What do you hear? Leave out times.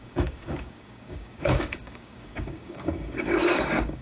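One-ton hand-lever arbor press forcing the needle-bearing trunnion out of a stock GM LS rocker arm: a few low thumps as the lever bears down.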